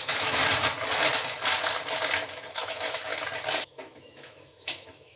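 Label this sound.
plastic bag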